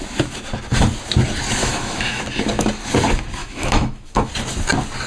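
Cardboard boxes handled: a boxed gift box scraped and shifted inside a cardboard shipping box, with cardboard flaps rustling and a few knocks, the sharpest about four seconds in.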